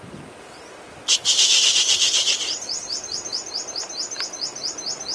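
Sunbird singing: a sudden loud burst of dense, high chirping about a second in, followed by a fast series of short, rising high notes, about six a second.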